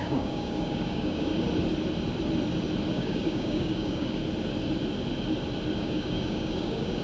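Berlin S-Bahn class 481 electric train running, heard from on board: a steady rumble of wheels on track with a faint hum, and two short knocks right at the start.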